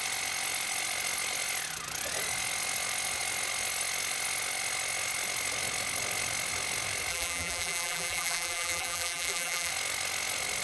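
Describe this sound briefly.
Handheld electric power tool running continuously with a steady high-pitched motor whine.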